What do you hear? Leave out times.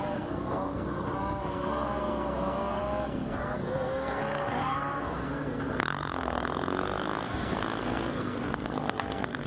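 Many motorcycle engines running together in a group ride, revving up and down so that their pitch keeps rising and falling, over a steady rush of wind noise.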